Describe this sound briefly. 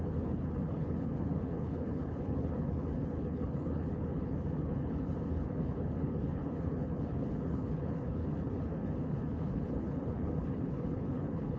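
Steady cabin noise inside an Airbus A320 in flight: an even rush of airflow over a low engine hum that stays at one level throughout.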